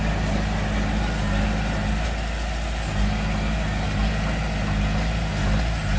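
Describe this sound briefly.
Crawler bulldozer's diesel engine running steadily, with its note shifting a few times as the load changes.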